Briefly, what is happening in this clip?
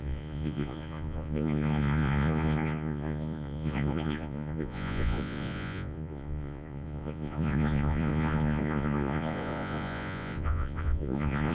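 Scuba diver breathing through a regulator underwater.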